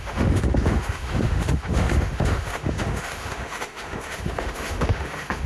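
A hiker's footsteps on wet grass and mud, irregular knocks and clicks as he steps up onto a wooden stile, over a low rumble.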